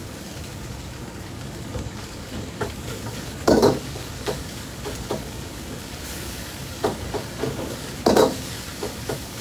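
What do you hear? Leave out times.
Metal ladle clanking and scraping against a wok as fried rice is stir-fried, over a steady hiss of the rice frying.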